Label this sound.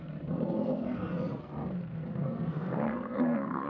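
lion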